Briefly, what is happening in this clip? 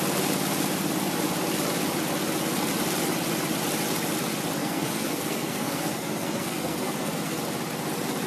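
Engine of a narrow wooden river boat running at a steady speed under way, an even hum with the rush of water and wind over it.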